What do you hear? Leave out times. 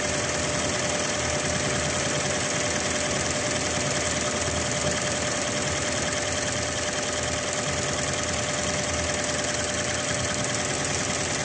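Richpeace computerized embroidery machine running steadily, its needle stitching fast as the cording foot lays cord onto fabric.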